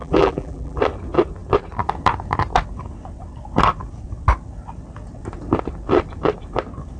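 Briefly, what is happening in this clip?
Close-miked crunching of a dry white chalk bar being bitten off and chewed. The sharp crunches come in runs, with short pauses between them.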